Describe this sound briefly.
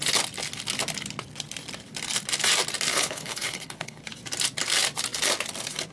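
Trading-card packs from 2023 Prizm NFL Mega boxes being torn open by hand, their wrappers crinkling and ripping in a steady run of short rustles and rips.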